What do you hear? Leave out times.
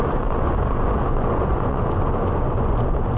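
Steady road and engine noise inside a moving Fiat Siena, as recorded by a dashcam's built-in microphone.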